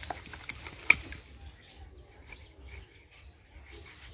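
Butcher's knife cutting down the backbone of a skinned goat carcass: a few sharp clicks and cracks in the first second, the loudest about a second in, then fainter ticks as the blade works through.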